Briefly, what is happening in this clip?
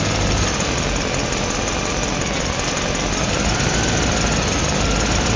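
Plastic toy tractor pulled by a string over a tiled floor among plastic building blocks, with a faint steady background.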